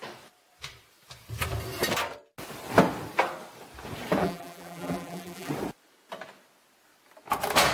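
Laundry and bed linen being handled: a run of short fabric rustles with light clicks and knocks, broken by brief quiet gaps where the scene changes.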